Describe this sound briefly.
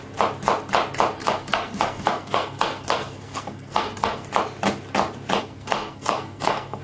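Chef's knife cutting a red bell pepper on a plastic cutting board: a few separate cuts.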